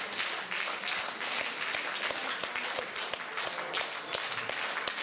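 Audience applauding: dense, steady clapping from many hands in a hall.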